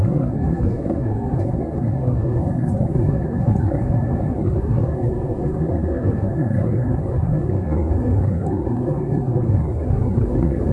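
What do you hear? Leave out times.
Steady in-cabin noise of an Airbus A321 climbing after takeoff, heard from a window seat over the wing: the engines' loud drone mixed with the rush of air, with a steady mid-pitched hum running through it.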